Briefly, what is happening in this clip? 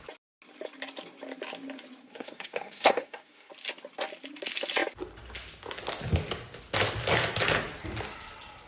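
Plastic vacuum-bag film and white infusion mesh being pulled and peeled off a resin-infused carbon fiber layup: crinkling and tearing in irregular bursts of crackles and rasps.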